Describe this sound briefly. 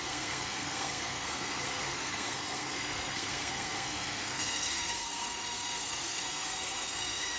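Homemade band sawmill running and sawing through a teak log, a steady hissing, squealing mechanical noise.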